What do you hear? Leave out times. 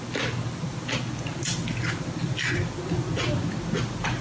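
Close-miked chewing of a breaded pork cutlet, with scattered sharp clicks from the mouth and from chopsticks on the plate.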